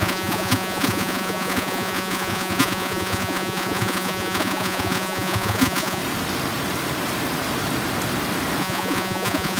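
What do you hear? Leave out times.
Torrential cloudburst rain, a dense, steady hiss of heavy rain pouring onto roads, roofs and grass.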